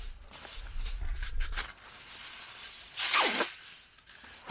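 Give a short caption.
Aluminium foil from a wide foodservice roll crackling and crinkling in irregular bursts as sheets are pulled out, torn off and spread flat, with a few sharp clicks.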